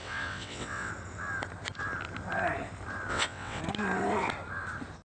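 Crows cawing, a steady run of short harsh calls about two a second, with a few sharp clicks among them; the sound cuts off suddenly near the end.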